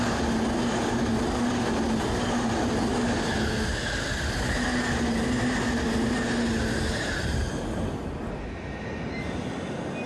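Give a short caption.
An E233 series electric commuter train running through the station at speed on the next track.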